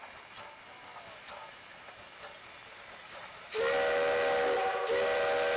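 The steam whistle of a Soviet P36-series 4-8-4 steam locomotive sounds about three and a half seconds in. It is a loud chord of several notes that slides up slightly as it opens, breaks briefly after about a second, and sounds again for about another second.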